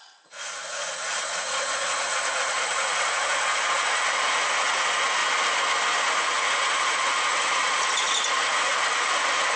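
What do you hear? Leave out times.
Bridgeport milling machine spindle running steadily with a pointed centre in it, a steady motor hum and whine.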